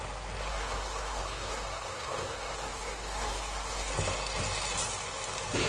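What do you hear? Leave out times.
Fried rice frying in a stainless steel pot while it is stirred with a wooden spoon: a steady sizzle with scattered knocks and scrapes of the spoon against the pot.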